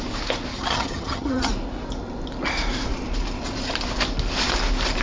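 Crinkling of a foil-lined burger wrapper being unfolded, mixed with chewing and crunching of food, as a run of small irregular crackles. A brief falling vocal sound about one and a half seconds in.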